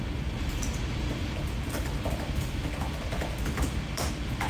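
Computer keyboard typing: a few irregular key clicks over a steady low background hum.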